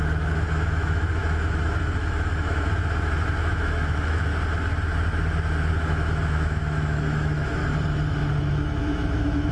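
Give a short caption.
Rotec R3600 nine-cylinder radial engine of a Hatz biplane running steadily in flight, with propeller and wind noise loud on a wing-strut-mounted camera.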